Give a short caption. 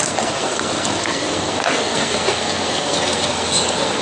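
G-scale Aristo-Craft model passenger train, pulled by E9 locomotives, rolling along outdoor track: a steady low rolling noise with scattered light clicks.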